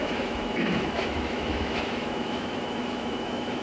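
Steady hiss and electrical hum from a meeting room's microphone and sound system, with a few low bumps and a brief faint murmur about a second in.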